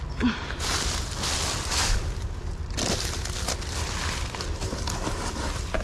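Plastic bags and cardboard rustling and crinkling as they are handled and shifted about in a dumpster, with a few short knocks.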